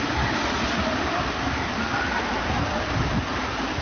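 Water pouring down the curved concrete face of a reservoir dam's spillway and splashing into the channel at its foot: a steady, loud rush of falling water.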